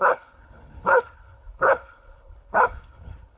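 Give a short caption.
Karelian bear dog barking at a moose training target.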